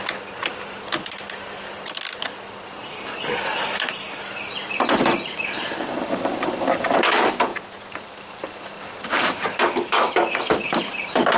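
Socket ratchet clicking as a spark plug is screwed back into a Stihl 021 chainsaw's cylinder, followed by scattered knocks and clatter of the tool being set down and the saw being handled; the loudest clatter comes about seven seconds in.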